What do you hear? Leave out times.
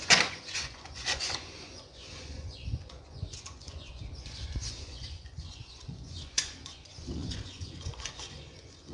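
Handling noise from wall light-switch mechanisms and their wires being worked in a wall box.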